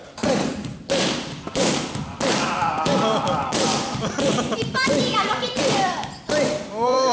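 Kicks landing on a handheld kick pad, a run of about ten sharp smacks at a steady pace of roughly one every two-thirds of a second.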